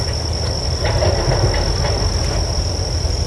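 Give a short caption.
Insects trilling steadily at one high pitch, without a break.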